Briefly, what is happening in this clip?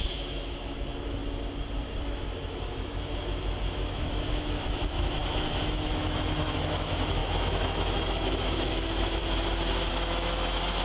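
Camp cars of a maintenance-of-way train rolling past on the rails, a steady noise of wheels on track.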